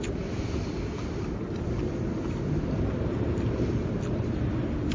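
Steady low outdoor rumble, with a few faint clicks and smacks from a man chewing a mouthful of food.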